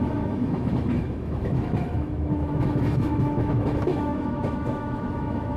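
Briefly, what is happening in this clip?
Moving train heard from an open coach doorway, its wheels clattering over the rail joints. Two long train-horn blasts sound over it.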